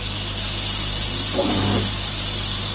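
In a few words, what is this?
machine hum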